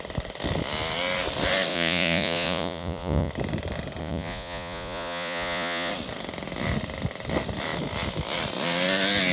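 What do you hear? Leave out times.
Toyan four-stroke model engine in an RC truck running and revving, its pitch repeatedly climbing and falling back as the throttle is worked.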